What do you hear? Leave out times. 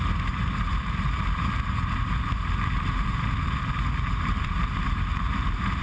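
Series 5 Kitfox light aircraft in flight, its engine and propeller running steadily with wind noise, heard loud from inside the open-framed cockpit.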